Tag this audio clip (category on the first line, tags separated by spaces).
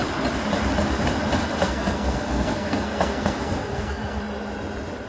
Sound effects > Vehicles
rain tampere tram